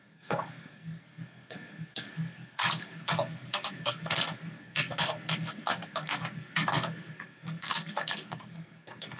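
Typing on a computer keyboard: quick, irregular runs of keystrokes, over a faint steady low hum.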